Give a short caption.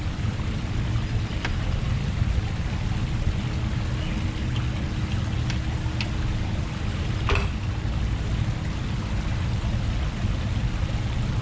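Steady low outdoor background rumble.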